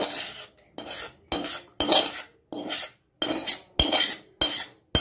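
A spoon scraping and knocking against a metal pan in repeated strokes, about two a second, as a fried onion, tomato and garlic mix is scraped out of the pan into a cooking pot.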